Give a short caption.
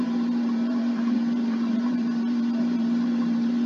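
A steady low hum with background hiss, and a few faint clicks.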